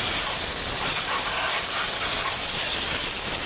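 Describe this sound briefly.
Garden hose pistol-grip spray nozzle hissing as a jet of water washes mud off the side-by-side's frame and underbody, spattering on the metal and caked mud.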